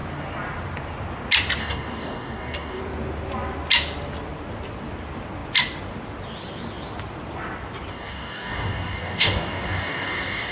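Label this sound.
woodpecker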